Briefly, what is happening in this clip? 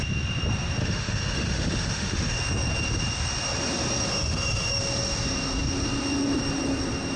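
Airport ramp noise: the steady high whine and rumble of running jet aircraft.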